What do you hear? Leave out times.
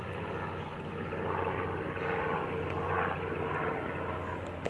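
Metro-North electric multiple-unit commuter train pulling away from the platform with a steady hum of motors and wheels.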